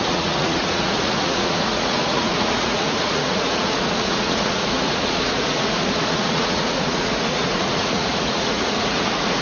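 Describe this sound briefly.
Steady rush of the Günster Waterfall, a mountain waterfall, as an even wash of noise.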